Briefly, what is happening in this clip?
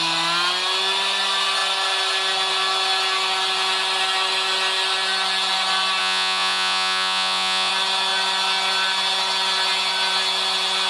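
CNC router spindle motor whining steadily as a small end mill cuts a clock gear out of a wooden sheet.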